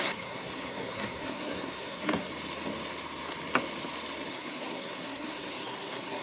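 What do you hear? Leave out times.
Food sizzling in butter in a frying pan, a steady frying hiss with occasional taps of a cooking utensil.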